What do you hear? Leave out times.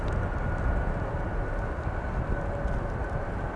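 Boeing 747-8F freighter's four GEnx-2B turbofans at takeoff thrust as the jet lifts off.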